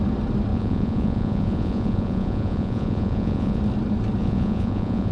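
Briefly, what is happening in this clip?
Steady flight-deck noise of a Boeing 737-800 on final approach: a constant rush of airflow and engine noise with a steady low hum underneath.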